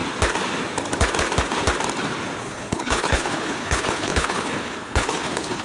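Fireworks going off close by: a rapid, irregular run of sharp bangs, about two or three a second, over a continuous crackling hiss.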